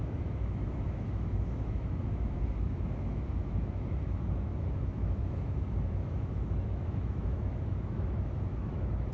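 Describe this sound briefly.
An electric train, a JR West 227 series, approaching along the track: its running noise rises gradually.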